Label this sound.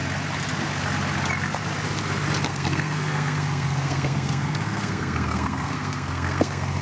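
4WD engine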